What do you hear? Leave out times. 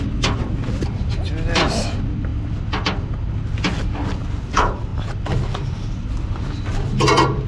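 A truck engine idling steadily.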